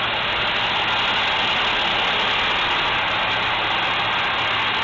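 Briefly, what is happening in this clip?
Labrie Minimax garbage truck's engine running steadily.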